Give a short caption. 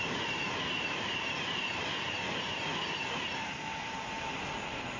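Class 390 Pendolino electric express passing at speed and running away.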